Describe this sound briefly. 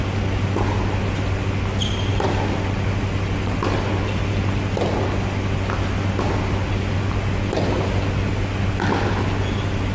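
Tennis rally on an indoor hard court.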